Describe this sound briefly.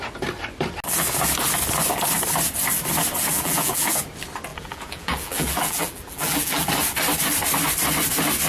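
Paintbrush strokes rubbing paint onto a wooden galley frame.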